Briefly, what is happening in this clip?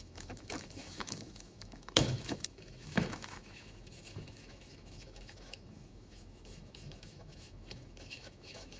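Plastic parts of an old rotary dial telephone handled on a bench, with scattered clicks and taps.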